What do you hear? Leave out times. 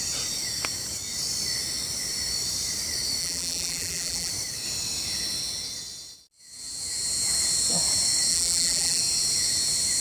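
Night insect chorus.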